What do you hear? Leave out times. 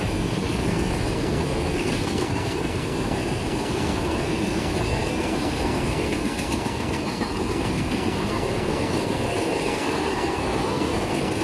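Empty covered hopper cars of a freight train rolling past, a steady, loud rumble of steel wheels on the rails.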